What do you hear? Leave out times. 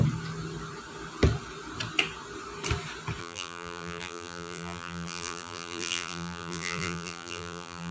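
Close-up eating sounds: a few taps and knocks from a fork working spaghetti in a paper food box.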